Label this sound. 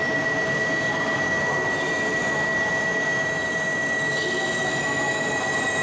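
departure bell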